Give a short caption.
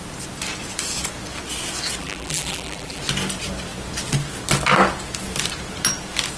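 Intermittent light rustles, scrapes and taps of hands handling damp crepe paper petals and a paper towel on a tabletop.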